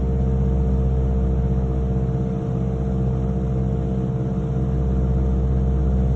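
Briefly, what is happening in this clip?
Propeller airplane's engine and propeller heard inside the cabin, a loud steady drone as the plane climbs out after takeoff.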